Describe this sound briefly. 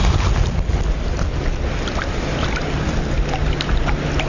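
Wind buffeting the microphone: a steady rushing noise heavy in the low end, with small faint clicks scattered through it.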